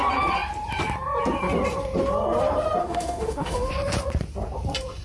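A flock of domestic hens clucking, several long wavering calls overlapping one another.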